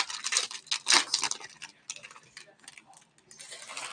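Foil wrapper of a jumbo trading-card pack crinkling and tearing as it is opened by hand. A few sharp rustles come in the first second and a half, then quieter rustling, with a softer swell of it near the end.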